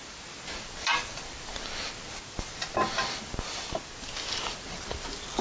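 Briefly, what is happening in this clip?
Brake caliper bracket bolts being started by hand: scattered light metallic clicks and small clatters.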